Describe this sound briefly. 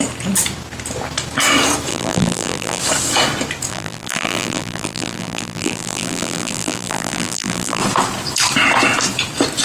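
A person eating: chewing and swallowing mouthfuls of sandwich, with scattered sharp clicks and knocks from handling a plastic drink bottle and taking a drink.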